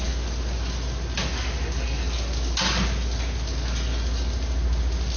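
Diner kitchen noise: a steady low hum with a hiss over it, and one sharp clank a little before the halfway point.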